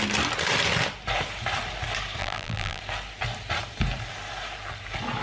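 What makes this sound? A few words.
cooking pot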